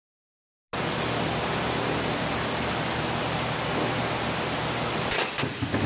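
A cardboard shipping box for a four-bottle wine pack is released from a package drop tester and hits the floor near the end: a sharp thud, a quick bounce a moment later, then a few lighter knocks. A steady loud hiss with a thin high whine starts about half a second in and runs under it.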